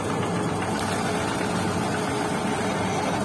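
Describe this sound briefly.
Motor-driven roll-cutting machine running steadily, spinning a vinyl sticker roll on its steel shaft while a blade cuts it to size.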